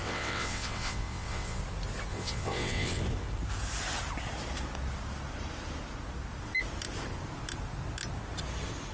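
Handling clicks and a short high beep about six and a half seconds in as a Fluke 1625 earth ground tester is switched on and starts up, with a brief rustle of handling about two and a half seconds in.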